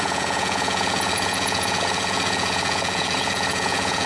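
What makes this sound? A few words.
excavator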